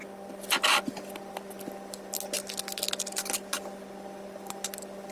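Desk handling sounds: two sharp clicks about half a second in, then a run of light clicks and scratches as the drawing board is shifted on the table and a fine India-ink pen is readied. A faint steady hum runs underneath.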